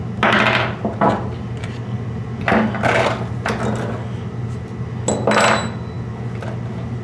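Small brass pipe fittings and metal parts clinking and being set down on a workbench in several short clattering spells, one about five seconds in giving a brief high metallic ring.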